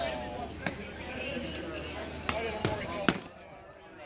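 Padded foam swords striking round shields and fighters in sword-and-shield sparring: four sharp knocks spread out, the loudest near the end.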